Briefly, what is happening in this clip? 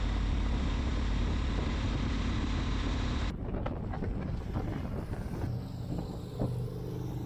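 Motorcycle riding on a gravel road, dominated by wind rushing over the camera microphone with the engine underneath.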